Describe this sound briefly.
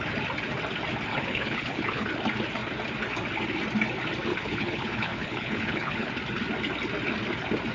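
Water pouring steadily from an inlet pipe and splashing into a small koi pond.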